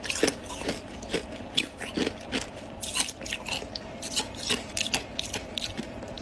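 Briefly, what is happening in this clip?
Hard clear ice being bitten and chewed.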